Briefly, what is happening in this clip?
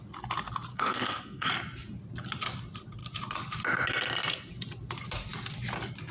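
Small plastic toy blocks being handled and knocked against a stone countertop as they are worked apart, a busy run of light clicks and taps with short rustling scrapes in between.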